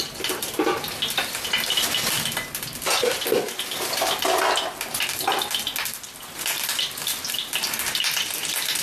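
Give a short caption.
Sizzling and crackling from a small nonstick frying pan heating on a gas burner, dense with little spits and pops throughout.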